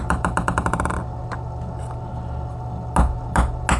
Sound effects > Objects / House appliances
SPRTIndor-Blue Snowball Microphone, CU Ping Pong, Ball, Drops Nicholas Judy TDC
Ping pong ball drops.
drop, foley, ball, Blue-brand, Blue-Snowball, ping-pong